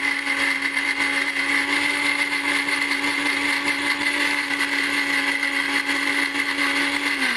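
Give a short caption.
Sujata mixer grinder running steadily at one pitch while it grinds a wet idli batter of soaked sabudana, samak rice, peanuts and curd.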